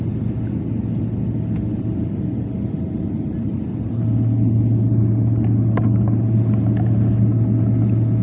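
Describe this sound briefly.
Steady low hum of a parked airliner's cabin.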